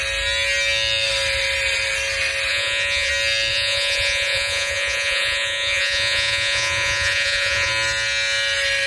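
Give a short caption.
Electric hair trimmer running with a steady buzz as it cuts short hair close to the scalp.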